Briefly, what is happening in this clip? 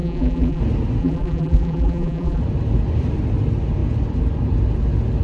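Car driving at highway speed: a steady low rumble of tyres and engine.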